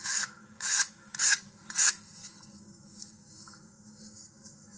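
Sandpaper on a sanding tee rubbed along the edge of a paper-skinned balsa fin in four quick strokes, about two a second, stopping about two seconds in. It is sanding off the beading of super glue left on the fin edges.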